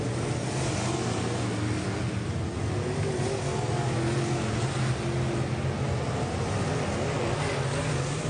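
Several dirt-track race car engines running together as the cars circle the clay oval, loud and continuous, their pitch wavering a little as they lift and accelerate.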